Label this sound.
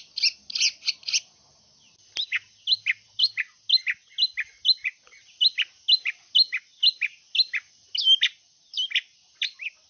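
shrike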